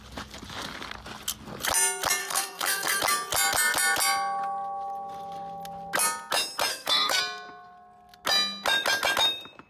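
Single-action revolver shots in three quick strings, the steel plate targets clanging as they are hit and ringing on with long tones between strings.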